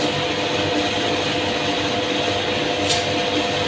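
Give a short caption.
Small electric motor of an aquarium power filter pump giving a steady, even hum with a faint steady whine over it.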